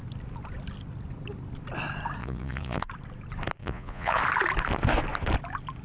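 Seawater sloshing and splashing around people wading as they work a gill net by hand, with a louder burst of splashing about four seconds in.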